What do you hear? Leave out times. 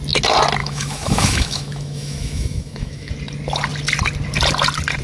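Hands splashing and sloshing in shallow muddy water while picking out snails, with irregular small clicks and a few sharper knocks as snails are dropped into a metal basin. A steady low hum runs underneath.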